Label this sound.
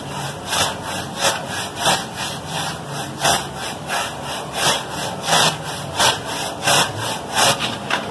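paintbrush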